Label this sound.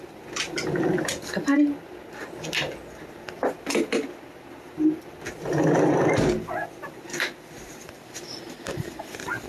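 dog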